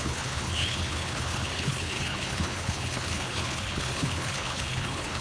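Food sizzling steadily in a frying pan, with a couple of light clicks as vegetables are spooned over sauced bread cubes.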